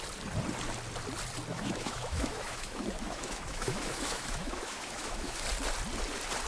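Strong wind buffeting the microphone over choppy water splashing and sloshing around a kayak as the paddle dips in.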